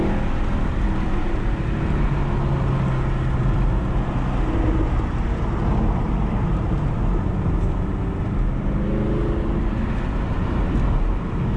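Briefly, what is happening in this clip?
Car engine under hard driving, its pitch climbing under acceleration and dropping again several times as it shifts and slows for bends, over steady road and wind rumble.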